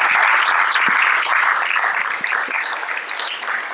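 Audience applauding, a dense patter of many hands clapping that slowly thins out over the last two seconds.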